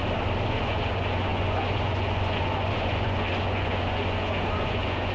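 Steady hiss with a low hum underneath, unchanging throughout: background noise with no speech.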